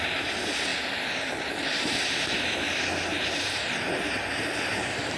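Small pocket torch lighter flame hissing steadily as it is played over the sugar topping of a crème brûlée to caramelize it.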